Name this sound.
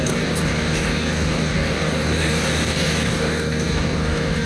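ocean waves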